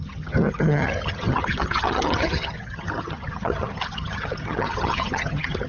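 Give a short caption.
Kayak paddling: the paddle blade dipping into the water, with irregular splashing and dripping.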